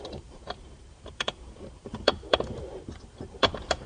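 Irregular sharp clicks and knocks of hard plastic and metal parts as a car seat and its wiring are handled and set into place, about half a dozen in all, the loudest a little past halfway.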